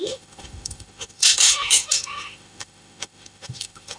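Metal fork scraping and clinking against a metal tray while twirling fried instant noodles, with one loud scrape about one and a half seconds in that leaves a short metallic ring, and faint clicks around it.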